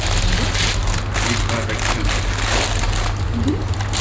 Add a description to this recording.
morgens in der bäckerei, tütenrascheln, bestellungen, wechselgeld, soundmap nrw - social ambiences - sound in public spaces - in & outdoor nearfield recordings